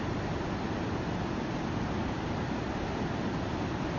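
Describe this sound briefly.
River rapids rushing over rock ledges: a steady, unbroken wash of white water.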